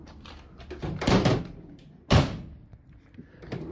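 Vauxhall Vivaro panel van's cargo doors being shut: a drawn-out close about a second in, then a sharp slam a second later.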